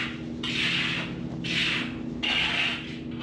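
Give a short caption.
Hand trowel scraping over a freshly poured concrete patch in the floor.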